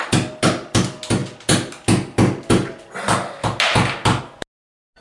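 A hammer knocking the plastic clips of a tile leveling system off porcelain wall tiles set in dry thinset, in quick sharp taps about four a second. The tapping cuts off suddenly about four and a half seconds in.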